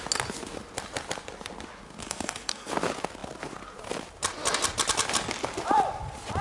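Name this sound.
paintball marker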